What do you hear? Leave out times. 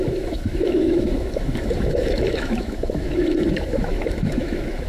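Muffled underwater water noise heard through a submerged camera.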